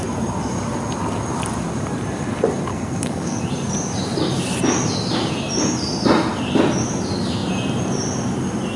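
Newborn long-tailed macaque crying: a run of high, falling squeals, loudest in the middle of the run. A steady high insect drone sits underneath.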